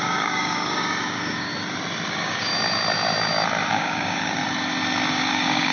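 SAB Goblin 700 electric RC helicopter flying low and coming down to land: a steady hum from the rotor and motor with a rushing blade noise that grows louder as it nears the ground.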